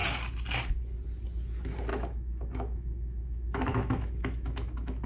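Small stainless steel screws and hardware being handled, with light scattered clicks and rattles. There are a few in the first second and a quicker cluster about four seconds in.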